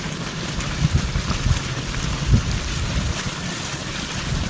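Water gushing out of a Beaver Proof pond-leveler outlet pipe below a beaver dam, a steady rushing that shows the leveler is draining the pond at full flow. A few short low thumps come through over it.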